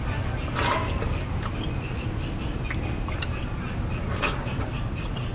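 Wet smacking and slurping mouth sounds of a man eating slices of mango by hand: scattered soft clicks, with louder ones about half a second in and again about four seconds in.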